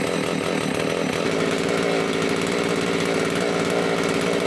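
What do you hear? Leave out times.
Two-stroke chainsaw engine of a Farmertec G660 (Stihl MS660 clone) running a railway impact wrench, its speed dipping briefly a few times.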